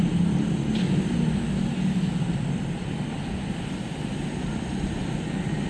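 A steady low mechanical drone, like a distant engine or city machinery, over an even background haze.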